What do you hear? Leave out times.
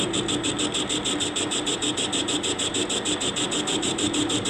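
Warco 280V metal lathe running while a tool takes a turning cut on a cast wheel rim.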